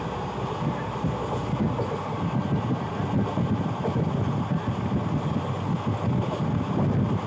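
Doon Express (13009) running through a station at speed, heard from on board: a loud, steady rumble of wheels on track, with wind buffeting the microphone.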